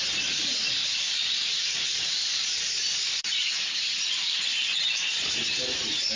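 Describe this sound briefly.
Many budgerigars chattering at once, a dense, steady wash of high chirps and warbles from a crowded bird room.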